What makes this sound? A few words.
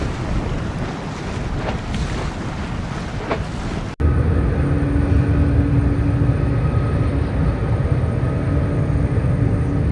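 jet engine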